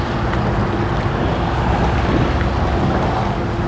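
A steady rushing noise with a faint, steady hum underneath.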